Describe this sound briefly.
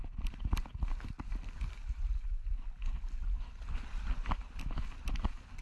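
Camera strapped to a running dog, jostling as the dog runs through shallow surf.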